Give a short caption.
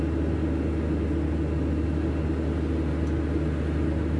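Steady, loud, low-pitched machinery hum that does not change: the drone of running equipment on the airport ramp.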